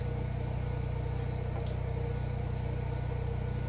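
Backup generator engine running at a steady pitch with an even, unchanging hum, powering the house during a power outage. A couple of faint clicks sound over it.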